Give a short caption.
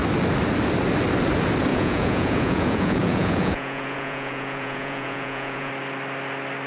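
Steady drone of the Inpaer Conquest 180's single engine and propeller in cruise.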